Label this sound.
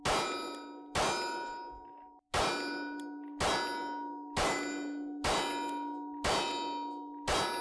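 pistol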